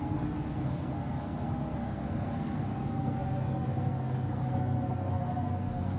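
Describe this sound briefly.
Mercedes-Benz Citaro city bus driving along, its diesel engine running under way with tyre and road noise. It is a steady drone, and the engine tones shift slowly in pitch as it goes.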